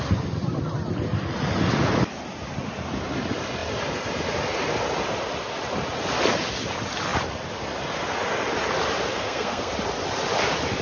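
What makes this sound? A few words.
ocean waves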